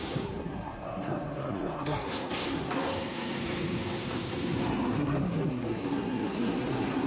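Stockholm metro C14 train car coming to rest at a station, with a faint high squeal from the wheels and brakes. About two and a half seconds in, the doors slide open with a hiss of air.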